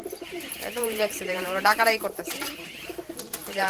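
Domestic pigeons cooing, a run of low pitched calls that bend up and down.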